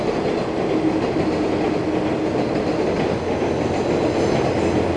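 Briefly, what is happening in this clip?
Freight train crossing a steel girder bridge behind a JR Freight DF200 diesel locomotive: steady engine drone and the rumble and clatter of the container wagons.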